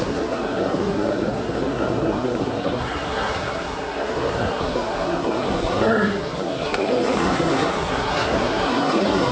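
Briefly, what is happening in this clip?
Ocean surf washing and breaking, with wind buffeting the microphone.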